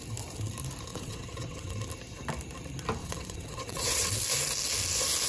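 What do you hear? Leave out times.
Butter sizzling as it melts in a hot nonstick pan.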